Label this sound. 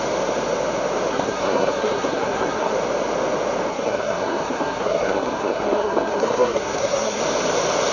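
noise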